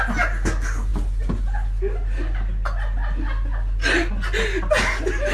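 People chuckling and laughing over a low steady hum, with a louder bout of laughter about three and a half seconds in. Near the end the sound drops out and a steady hiss of TV static follows.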